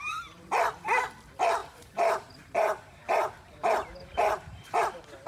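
A Gultair dog barking over and over in a steady run, about two barks a second.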